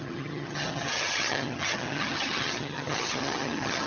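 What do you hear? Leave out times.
Monster truck engines revving hard, the pitch repeatedly rising and falling, loud and continuous.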